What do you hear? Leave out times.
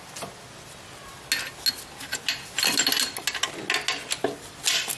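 Irregular metallic clicks and clinks of hand work at a car alternator's mounting as its 14 mm bolt is fitted and turned in.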